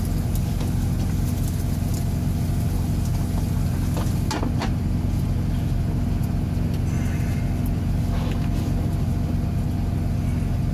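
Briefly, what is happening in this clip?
Steady low drone of a semi-truck's diesel engine idling, heard from inside the cab.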